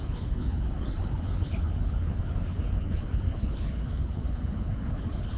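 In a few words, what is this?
bird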